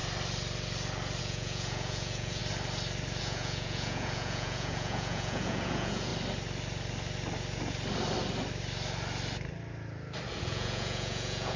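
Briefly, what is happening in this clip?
Pressure washer running steadily, its lance blasting a hissing jet of water against a metal road sign over the constant hum of the machine's motor.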